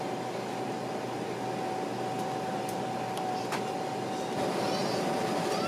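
Airliner cabin ventilation noise on the ground: a steady rush of air with a steady mid-pitched hum. A single sharp click about three and a half seconds in as the headphone plug is pushed into the seat's audio socket.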